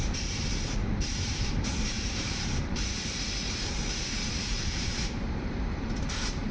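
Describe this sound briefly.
Standing WAP-5 electric locomotive running with a steady mechanical rumble, while loud air hissing starts and stops abruptly several times.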